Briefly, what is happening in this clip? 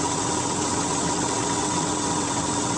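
CNC milling machine cutting aluminium bar stock with an end mill: a steady whine from the spindle and cut over a constant high hiss.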